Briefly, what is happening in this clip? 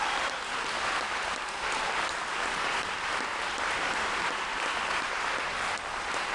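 Audience applause in a hall, a steady wash of many hands clapping.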